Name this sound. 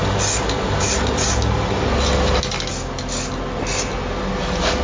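spray can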